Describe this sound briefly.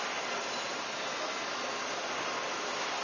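Heller crankshaft pin-milling machine with two cutters milling two eccentric crankshaft pins at once: a steady, dense machining noise with faint steady tones running through it.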